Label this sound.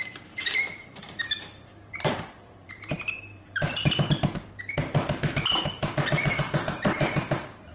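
monkey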